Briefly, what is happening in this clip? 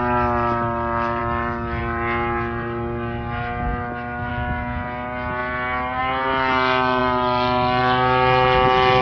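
DLE-55 single-cylinder two-stroke petrol engine of an 81-inch radio-controlled FW-190 warbird in flight, a steady propeller drone.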